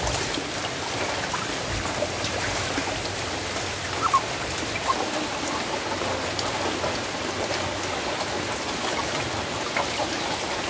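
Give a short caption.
Shallow water trickling along a concrete channel while Muscovy ducks bathe in it, with scattered small splashes and drips.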